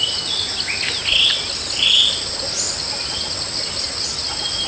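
Steady high-pitched buzz of an insect chorus with a fainter constant high whine above it. Two short bird calls about a second and a half and two seconds in are the loudest sounds, and thin whistled bird notes come later.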